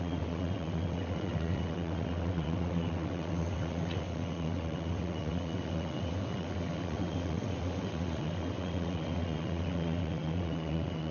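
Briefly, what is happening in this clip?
Large diesel engines of heavy earth-moving machinery running steadily, a low, even drone.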